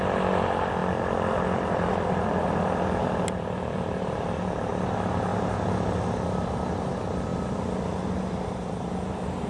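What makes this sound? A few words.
siren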